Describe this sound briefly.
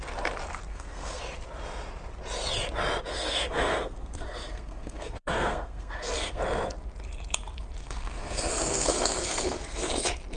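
Close-up eating sounds of a large fried chicken: crunchy bites and chewing.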